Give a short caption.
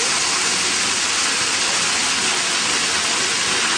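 Waterfall pouring over rocks: a steady, even rushing hiss.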